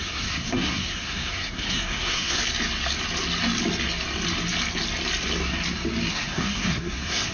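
Coconut milk being poured from a steel bowl into a large wok, running and splashing steadily, then stirred with a wooden paddle.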